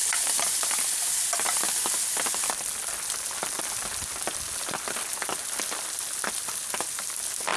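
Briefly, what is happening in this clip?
Sliced meat, mushrooms and onion frying in a pan over campfire embers: a steady sizzle with frequent sharp pops and crackles.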